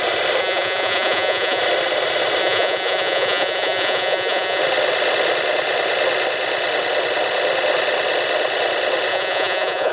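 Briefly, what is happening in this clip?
Radio-controlled construction models running: a steady, engine-like mechanical drone with a whine and little bass.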